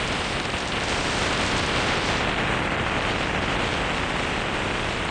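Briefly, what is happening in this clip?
Steady rushing hiss of wind and road noise on the microphone of a moving motorcycle, with no clear engine note.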